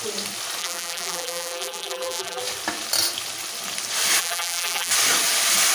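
Tomato masala frying in a metal kadai: a steady sizzle while it is stirred with a metal ladle, with a couple of clicks of the ladle on the pan near the middle. The sizzle grows louder about four seconds in as the stirring works the spice into the hot masala.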